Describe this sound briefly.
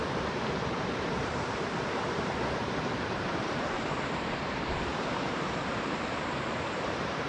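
Rocky mountain river rushing steadily over a shallow riffle.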